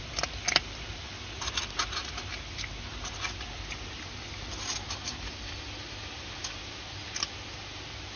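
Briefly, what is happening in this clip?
Cat crunching dry kibble from a bowl: irregular sharp crunches and small clicks, over a steady low rumble.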